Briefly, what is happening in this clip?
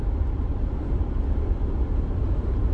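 Steady low road and engine rumble inside a van's cabin while it is driven.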